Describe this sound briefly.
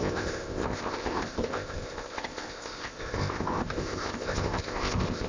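Mountain bike descending a dirt trail: knobbly tyres rolling and skidding over dirt and roots, with the bike rattling over the bumps.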